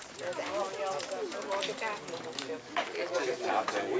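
Indistinct talking of people in the background, with one sharp click about three seconds in.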